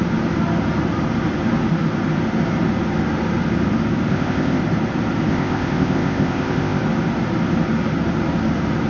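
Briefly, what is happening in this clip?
Steady cabin noise inside a Boeing 777-300ER airliner: a low rumble from its GE90-115B jet engines and airflow, even and unchanging.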